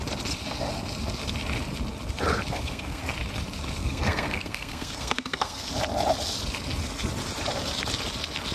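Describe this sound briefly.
Riding noise from an electric mountain bike on a gravel lane: wind buffeting the microphone and tyres crunching over gravel, a steady rumbling hiss with scattered short bumps.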